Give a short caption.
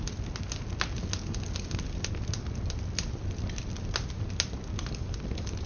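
Wood fire crackling: irregular, frequent crackles and pops, a few of them louder, over a steady low noise of the burning flames.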